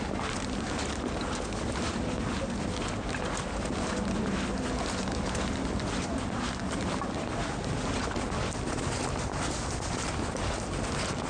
Soundscapes > Urban
Walking down an empty street semi-fast. Featuring rustling of a winter coat, slight wind, distant voices and chatter and clicks.